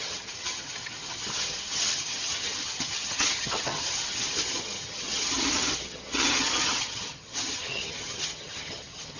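Grooming brush stroking a cat's fur: a soft, scratchy rustling that swells and fades with each stroke.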